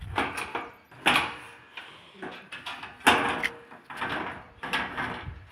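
Steel channel sections of a solar panel mounting frame being handled and fitted together: a series of irregular knocks and scrapes of metal on metal, the loudest about a second and a half and three seconds in.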